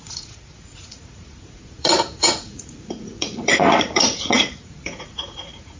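Metal spoon clinking and tapping against a jar and a ceramic bowl as fried garlic is scooped out and sprinkled in: a quick run of sharp clinks starting about two seconds in and stopping before five seconds.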